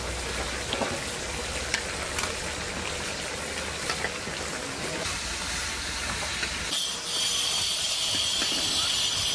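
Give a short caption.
Food frying in hot oil in a cooking pan: a steady sizzle, with stirring and occasional clicks of the spatula against the pan. The sizzle changes abruptly a few times.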